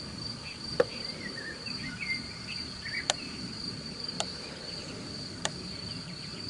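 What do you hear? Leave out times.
Insects chirring steadily in one continuous high band.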